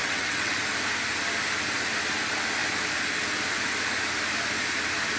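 Steady background hiss with a low hum underneath, unchanging throughout, with no distinct knife strokes or other sudden sounds standing out.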